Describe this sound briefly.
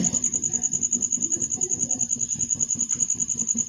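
Aluminium idli plates and a ladle knocking and clinking against metal while batter is spooned into the molds and the plates are stacked.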